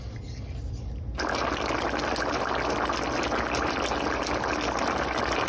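Duck curry boiling in a pot: a dense, steady bubbling with many small pops that comes in suddenly about one and a half seconds in.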